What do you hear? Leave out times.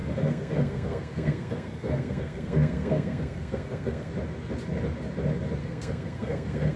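A steady low rumbling noise with a faint thin hum above it, broken by a few short sharp clicks.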